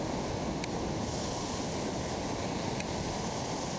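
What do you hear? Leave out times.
Ocean surf breaking on the beach, a steady rush mixed with wind buffeting the microphone.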